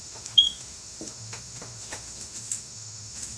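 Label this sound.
paper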